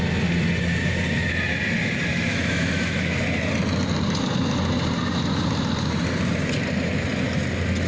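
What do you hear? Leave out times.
Rice combine harvester running steadily, a loud engine drone with mechanical noise over it.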